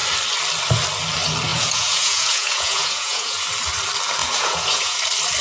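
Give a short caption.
Onion and tomato-paste sauce sizzling steadily in a hot frying pan as water is added to it in stages.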